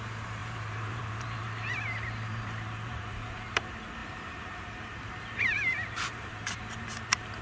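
Distant tractor and truck engines droning steadily. An animal's wavering call sounds twice, faintly about two seconds in and louder about five and a half seconds in, with a few sharp clicks between and after.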